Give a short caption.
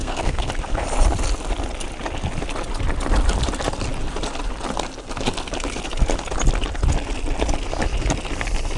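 Wind buffeting the microphone on a moving bike, with a steady low rumble and many irregular clicks and rattles as it rides over a rough track.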